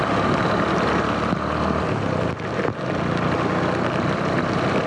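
Motorcycle engine running steadily under way in heavy rain, with wind and rain noise on the camera, and a few brief ticks from raindrops striking it.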